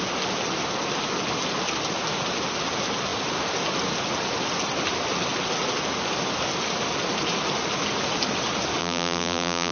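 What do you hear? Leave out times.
Steady rain falling: an even hiss with scattered small drop ticks.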